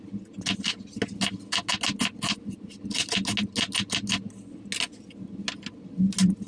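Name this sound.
knife chopping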